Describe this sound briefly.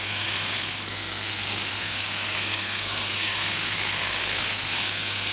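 Mechanical sheep-shearing handpiece, driven from an overhead shearing machine through a down tube, running steadily with a constant low hum as it cuts through a Merino ewe's fleece.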